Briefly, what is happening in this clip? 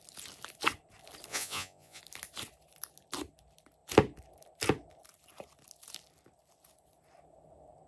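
Glossy slime being stretched, pressed and kneaded by hand in a glass dish: bursts of sticky crackling and popping as the fingers squeeze and pull it, in irregular flurries with short pauses between.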